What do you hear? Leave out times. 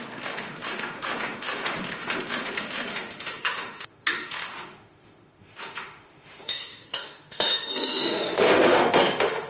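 Steel tow bar being fitted by hand to the bumper's mounting brackets.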